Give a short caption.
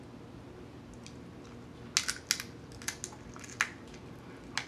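King crab leg shells cracking and snapping as they are broken open by hand.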